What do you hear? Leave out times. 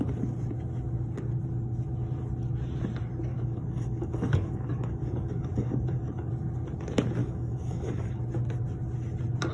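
Elastic emergency bandage being unrolled and wrapped around a training manikin's leg: soft rustling and handling sounds with a few light knocks, over a steady low hum.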